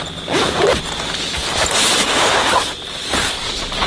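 Zipper on a canvas pouch pulled open in several short strokes, with fabric rustling as the thermal monocular inside is handled.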